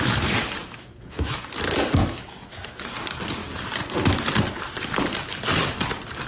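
Gift wrapping paper being torn and crinkled off a large box by hand, in a series of short rustling bursts, with a soft thump about two seconds in.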